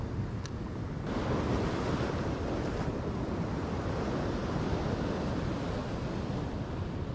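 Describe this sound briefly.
Ocean surf breaking and washing over the rocks, with wind buffeting the microphone.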